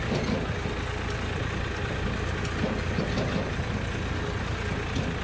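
Eicher tractor's diesel engine running steadily as the tractor drives along, heard from the driver's seat.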